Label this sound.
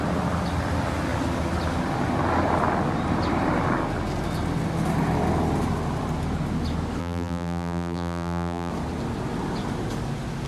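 motor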